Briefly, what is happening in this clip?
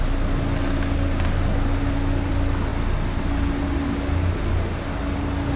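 Road traffic.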